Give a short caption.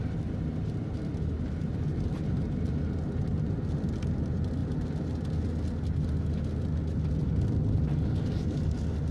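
Steady low rumble of a moving vehicle heard from inside the cabin while travelling in heavy rain.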